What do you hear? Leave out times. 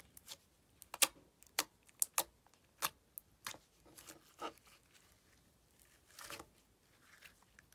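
Slime being poked, pressed and stretched by fingers, giving irregular sticky clicks and pops.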